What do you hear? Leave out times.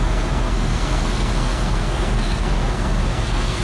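Steady rush of churned seawater and wind between two ships running side by side at speed, over a constant low rumble, with surges of breaking water later on.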